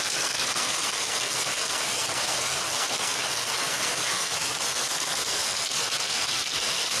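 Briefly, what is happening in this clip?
Small waterfall splashing over rocks into a rocky forest stream: a steady hiss of running water.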